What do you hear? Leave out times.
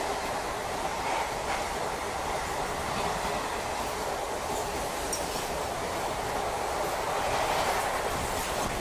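Indian Railways express coaches running past at speed on the near track: a steady, loud rush of wheels and air with the clickety-clack of wheels over rail joints.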